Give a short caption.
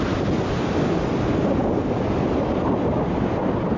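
Steady rush of wind buffeting the microphone, mixed with the wash of ocean surf.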